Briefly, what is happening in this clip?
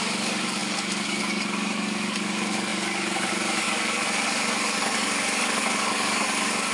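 Hecht 7100 two-wheel tractor's single-cylinder four-stroke engine of about 200 cc, running steadily under load as it pulls a trailer of firewood.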